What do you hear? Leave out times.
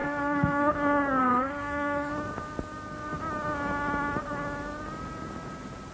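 Film background score.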